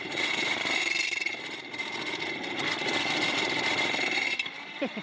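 Car alternator spun fast by a belt from a large pulley, running with a steady high whine over a whirring hum. It drops away about four and a half seconds in.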